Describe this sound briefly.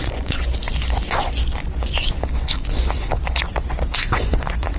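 Close-miked eating: a mouth chewing big handfuls of biryani rice, with many sharp crunches and wet mouth clicks, and fingers squelching through curry and rice. A steady low hum runs underneath.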